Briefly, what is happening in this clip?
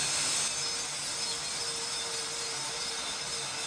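Angle grinder in a bench stand cutting through a steel round bar with a worn cut-off disc, a loud steady grinding hiss over the motor's hum.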